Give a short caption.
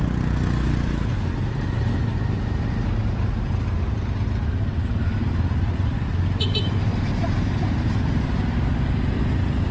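Steady low engine rumble with road and wind noise while riding through city traffic in a motorbike-drawn tuk-tuk.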